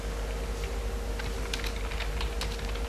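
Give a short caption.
Computer keyboard typing: a fast, irregular run of key clicks over a steady electrical hum.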